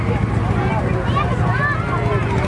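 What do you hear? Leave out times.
Engines of slow-moving parade vehicles running steadily, a low drone, under constant crowd chatter and children's voices.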